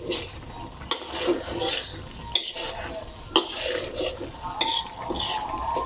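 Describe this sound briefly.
A metal spoon stirring a saucy stew of bottle gourd and sardines in a metal wok, with many irregular sharp clinks and scrapes of the spoon against the pan.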